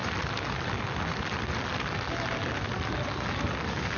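Steady rain falling, with many small, sharp drop ticks close by over an even hiss.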